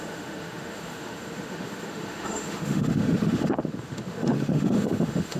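Off-road vehicle crawling along a rough sand track: a steady low running noise, then from about three seconds in irregular loud rumbles and jolts, with one sharp knock just before four seconds.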